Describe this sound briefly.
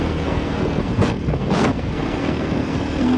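KTM 450 EXC single-cylinder four-stroke dirt bike engine running under way as the bike is ridden, with wind rushing over the microphone.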